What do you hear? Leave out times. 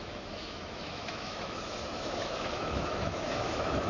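Articulated electric tram running along its rails on a snowy street.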